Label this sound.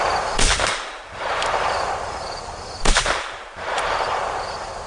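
pistol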